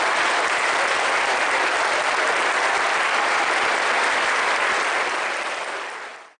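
Audience applauding steadily, then fading out and stopping about six and a half seconds in.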